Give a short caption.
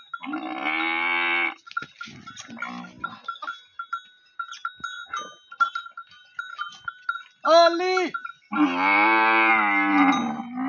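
Camel calling with long, low, drawn-out groans.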